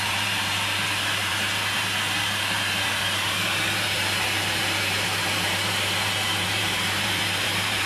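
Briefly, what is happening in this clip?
Hoover Dynamic Rapid 14 washing machine taking in water for the final rinse: a steady rush and hiss of inflowing water with a constant low hum.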